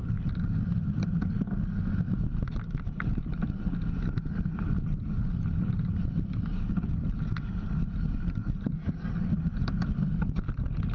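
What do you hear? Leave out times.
Mountain bike rolling over a dirt trail: a loud, steady rumble of wind and knobby-tyre noise on a camera mounted beside the front wheel, with scattered clicks and rattles from the bike.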